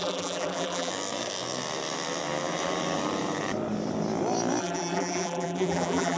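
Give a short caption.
Several 150 cc race motorcycles, a mix of two-strokes and four-strokes, running hard through a tight corner. Their engines overlap, each one's pitch falling as it slows into the turn and rising as it accelerates out.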